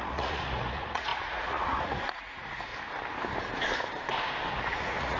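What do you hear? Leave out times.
Ice hockey skates scraping and gliding on rink ice, heard as a steady rush of noise from a player's own camera.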